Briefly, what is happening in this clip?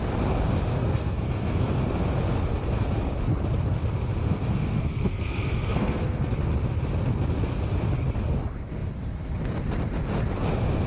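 Wind buffeting the microphone on a moving Inmotion V12HT electric unicycle: a loud, steady rumble with a thin high whine that comes and goes.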